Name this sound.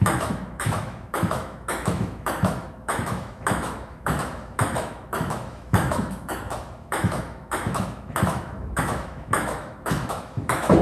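table tennis ball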